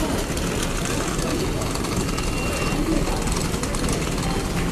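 Wheeled suitcases rolling over a footbridge walkway: a steady, even rumble, with faint voices in the background.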